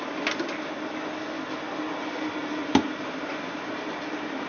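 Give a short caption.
Steady hum of food-factory machinery, broken by three sharp knocks.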